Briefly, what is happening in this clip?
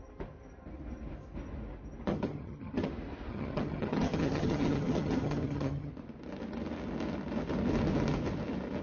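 Aerial fireworks going off.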